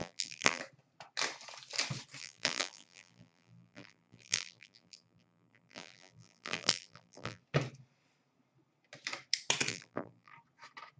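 Hands opening a boxed pack of hockey trading cards: irregular bursts of cardboard packaging rustling, scraping and tearing, with short quiet gaps.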